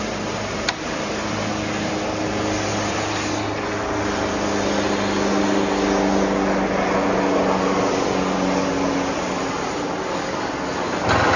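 A 1996 Vespa PX 200 E's single-cylinder two-stroke engine idling steadily, with a single click about half a second in. Near the end it gets louder as it is revved.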